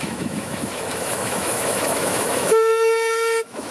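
Narrow-gauge steam train passing close by, its wheels clicking over the rails, with one loud, steady-pitched steam-whistle blast of about a second a little under three seconds in.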